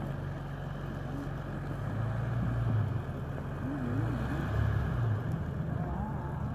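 Dodge Ram pickup's engine running steadily, getting louder for a few seconds in the middle as it is given throttle to work the truck loose on the ice.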